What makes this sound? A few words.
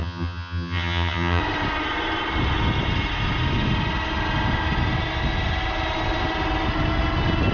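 winch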